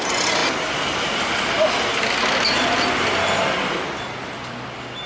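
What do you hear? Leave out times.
City street traffic noise, a steady hum of passing vehicles.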